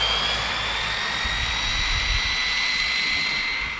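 WLtoys 104001 RC buggy's brushless electric motor whining at high speed as the car races away down the road. The high whine holds steady, then fades out near the end.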